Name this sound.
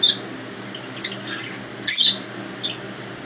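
bird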